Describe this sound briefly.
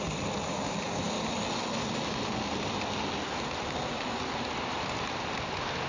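A 00-scale model train running along the track past the camera, giving a steady rushing rattle of wheels on rail.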